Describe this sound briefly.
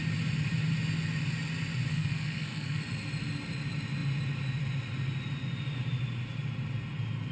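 Jet engine noise heard from inside the cockpit during the approach and landing: a steady low rumble with a high whine that slowly falls in pitch as the engine is throttled back.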